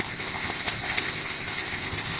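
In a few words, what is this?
fountain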